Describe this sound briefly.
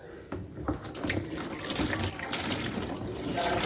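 Liquid homemade tallow soap pouring from a plastic basin into a plastic mould.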